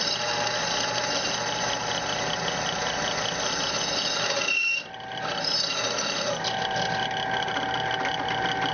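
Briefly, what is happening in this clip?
Drill press driving a twist bit through steel plate: a steady mechanical whine of the cutting bit and machine, broken by three brief drops where the cut eases off.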